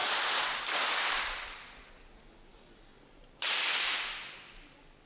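Three .22 free-pistol shots on the firing line: two about three quarters of a second apart, then a third about three seconds later. Each cracks sharply and echoes on for about a second in the range.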